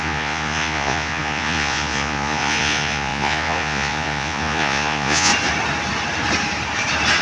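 Passenger coaches of a departing Pakistan Railways express rolling past: a steady rumble of wheels on the rails, with a few faint clicks.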